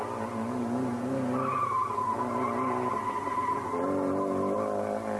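Mitsubishi Lancer rally car engine revving hard through a tarmac corner, with its tyres squealing for about two seconds as it slides, then the engine note picks up again as it accelerates away.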